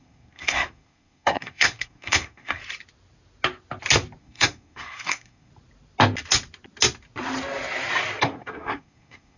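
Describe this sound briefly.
Scissors snipping the plastic ties that hold toy figures to a cardboard packaging insert: a long series of sharp, separate snips.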